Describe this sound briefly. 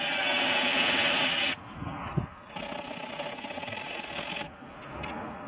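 Cordless drill spinning a wire brush against a rusty steel car body panel, scouring off the rust.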